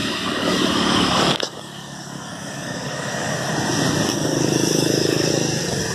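A car drives past, its sound building and then cutting off abruptly about one and a half seconds in. A motor scooter then approaches and passes, its engine hum rising to a peak around five seconds in and fading away.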